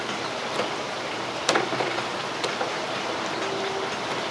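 A steady hiss, with a few light clicks and taps as oiled fish fillets are rubbed and moved about on an aluminium pan, the sharpest about one and a half seconds in.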